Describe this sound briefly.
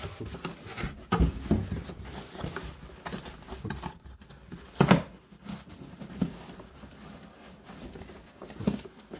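Packaging being handled while an enclosure is unwrapped: bubble wrap and plastic rustling and crinkling, with scattered sharp clicks and knocks.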